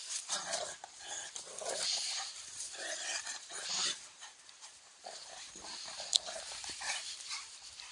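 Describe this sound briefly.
A Caucasian shepherd and a komondor playing together.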